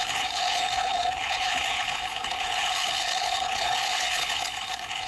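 Metal lathe running steadily under power at slow speed, spinning a heavy welded shaft: a constant whine with a rushing, scraping noise over it.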